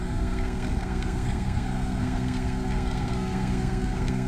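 Outboard motor of an inflatable boat running steadily at cruising speed, its even engine hum over a rush of wake and wind noise.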